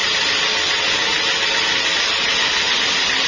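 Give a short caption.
Homemade band sawmill running, its blade sawing lengthwise through a jackfruit log with a steady, even hiss and whine.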